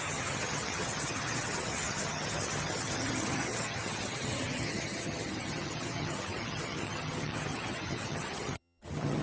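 Steady rushing of a waterfall mixed with the hiss of light drizzle. The sound drops out for an instant near the end, then resumes.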